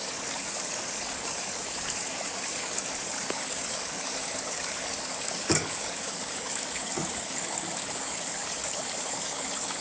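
Steady splashing of thin water streams pouring from overhead pipes into a fish tank, with one sharp knock about five and a half seconds in.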